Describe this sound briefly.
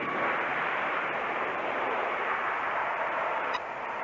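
Engines of a twin-jet airliner with rear-mounted engines rolling on the runway.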